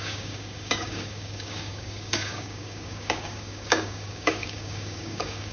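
A metal spatula stirring pieces of beef in a metal karahi of sizzling masala: a steady sizzle of frying, with about half a dozen sharp clacks as the spatula knocks and scrapes the pan.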